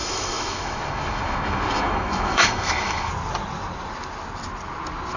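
Low hand-work noise on a model tank's hull, rubbing and handling of small parts, with one sharp click a little under two and a half seconds in.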